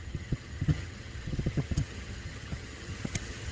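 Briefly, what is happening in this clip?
Handling noise as a plastic baby doll in a knitted sweater is moved about by hand: rustling with a cluster of low bumps and knocks and a few sharp clicks, over a steady low hiss.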